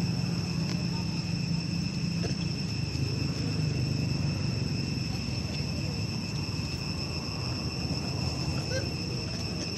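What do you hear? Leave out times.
Steady, high-pitched insect drone, cicadas or crickets, holding one even tone throughout, with a low rumble underneath.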